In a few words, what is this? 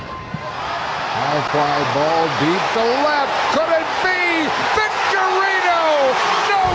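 crowd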